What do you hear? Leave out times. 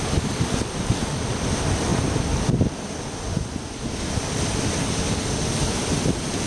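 Pacific surf breaking on offshore rocks and washing among the shoreline boulders, a continuous rush of water, with wind rumbling on the microphone.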